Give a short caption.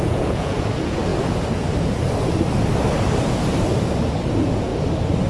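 Waves breaking and washing up a sandy beach, with strong wind blowing across the microphone: a steady, even wash of noise.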